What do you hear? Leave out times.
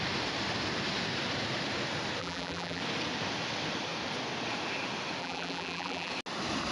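Sea surf breaking and washing over coastal rocks.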